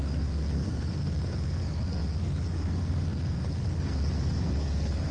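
A fast boat's engines droning steadily at speed, with the rush of the churning wake behind it.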